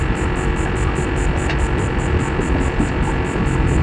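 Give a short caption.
A steady hum with several fixed tones over a low rumble, unchanging throughout.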